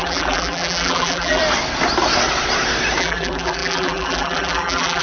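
1/8-scale electric RC buggies racing on a dirt track: a steady blend of electric motor whine and tyre noise.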